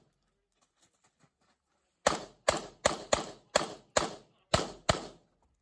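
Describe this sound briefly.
Semi-automatic pistol firing in rapid strings.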